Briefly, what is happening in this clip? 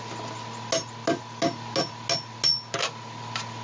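Blacksmith's hand hammer striking a red-hot iron plate on a small iron anvil block, each blow with a short metallic ring.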